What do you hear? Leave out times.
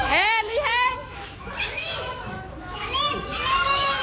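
A group of young children chattering and calling out over one another, their voices overlapping continuously.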